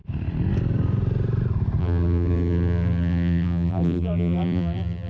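Dirt bike engine running at low revs, its pitch wandering slightly up and down. Voices come in over it about four seconds in.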